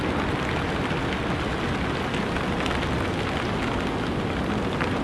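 Steady outdoor background noise: a dense, even hiss over a low rumble, with a few faint crackles.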